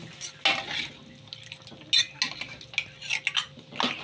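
A spatula stirring seafood in a thick sauce in a wok, with irregular scrapes and knocks against the pan.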